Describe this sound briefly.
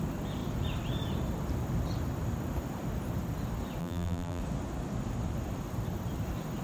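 Outdoor ambience.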